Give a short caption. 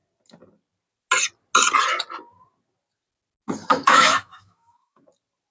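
A metal fork scraping and clinking against a plate in about six short bursts.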